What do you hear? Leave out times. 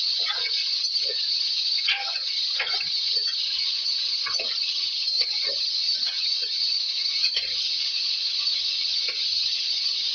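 A spatula stirring pork pieces with onion and garlic in a metal pot, scraping and knocking against the pot in short, irregular strokes over a steady sizzling hiss.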